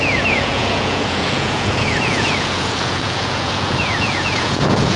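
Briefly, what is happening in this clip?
Traffic on a wet city road: cars and buses running, their tyres hissing on the wet asphalt over a steady engine hum, with wind on the microphone.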